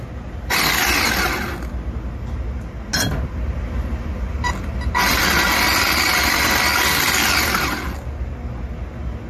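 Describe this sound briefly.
WLtoys 144001 RC buggy during a steering and throttle check on the bench.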